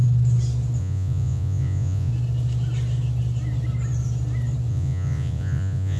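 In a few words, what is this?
birds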